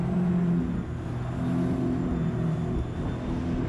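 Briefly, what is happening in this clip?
Jet boat's outboard engine running under way, its pitch rising and falling with the throttle.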